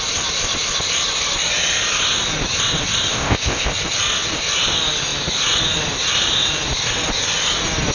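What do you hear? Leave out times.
Angle grinder with a flap disc grinding and smoothing the flat of a steel knife blade: a steady hiss of abrasive on steel, running without a break.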